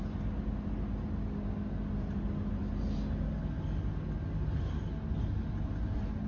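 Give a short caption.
Scania K230UB city bus's five-cylinder diesel engine running under way.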